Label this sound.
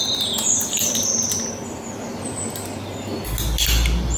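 birds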